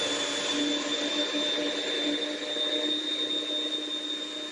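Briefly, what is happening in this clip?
Kenwood mini food processor's motor running steadily with a constant whine, blending pesto.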